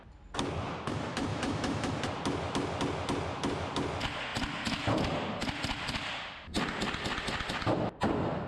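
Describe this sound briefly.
Gunfire.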